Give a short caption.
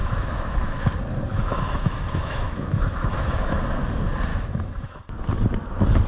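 Wind rushing over an action camera's microphone during a downhill ski run, with the hiss and scrape of skis on snow.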